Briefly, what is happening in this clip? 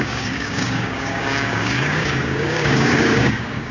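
Off-road racing buggy and car engines revving hard as they race past on a dirt track, the engine pitch repeatedly rising and falling.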